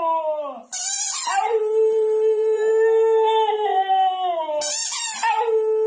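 Dog howling in long held notes, each sliding down in pitch at its end, with a short high-pitched squeal about half a second in and again about four and a half seconds in.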